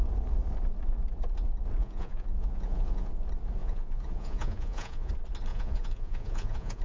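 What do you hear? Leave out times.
A car being driven on town streets, with steady low engine and road rumble heard from inside the cabin. A few faint knocks are scattered through it.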